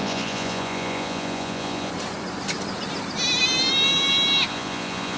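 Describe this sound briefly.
A goat bleating.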